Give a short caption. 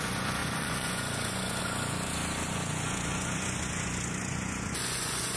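An ATV and the tow-behind Rammy brush cutter, which has its own small petrol engine on the deck, running steadily while mowing tall grass. The engine note shifts a little under load.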